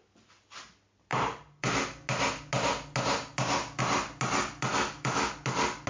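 Hammer driving a galvanised round wire nail into painted timber: about a dozen steady blows, a little over two a second, starting about a second in, the first the loudest. The nail goes in cleanly.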